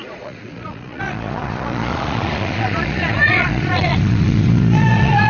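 A steady engine hum comes in about half a second in and grows louder, with players shouting on the pitch over it. There is one sharp knock of a soccer ball being kicked about three and a half seconds in.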